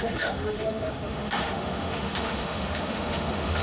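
Chopped onions sizzling in hot oil on a large flat tawa, with a few sharp scrapes and taps of a flat spatula on the griddle as they are stirred.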